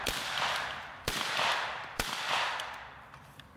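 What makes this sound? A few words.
shotgun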